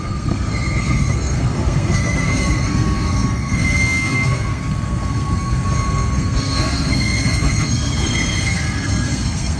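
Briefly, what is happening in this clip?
A long freight train of covered hopper wagons rolling past with a continuous low rumble. High steady squealing tones from the wheels on the rails come and go throughout.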